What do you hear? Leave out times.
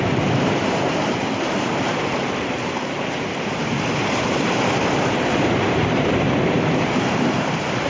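Ocean surf: waves washing in and breaking.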